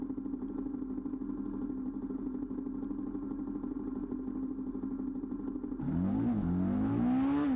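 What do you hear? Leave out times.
Motorcycle engine idling steadily.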